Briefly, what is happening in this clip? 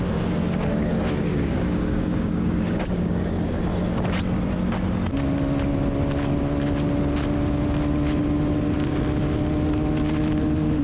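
Bajaj Pulsar NS200's single-cylinder engine running steadily at high speed, heard from the rider's seat with wind noise on the microphone.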